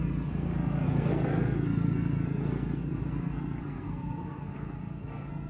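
Engine noise of a passing motor vehicle over a steady low drone, swelling to its loudest about one and a half seconds in and then fading away.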